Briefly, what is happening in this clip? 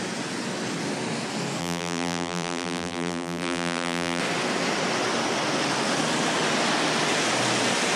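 Waterfall.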